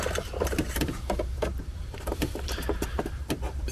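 Irregular light clicks and rustles of a rubber sunroof drain hose being handled and bent by hand, over a steady low hum.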